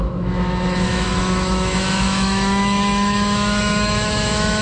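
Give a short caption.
Honda Civic race car engine heard from inside the cabin, running hard at racing speed.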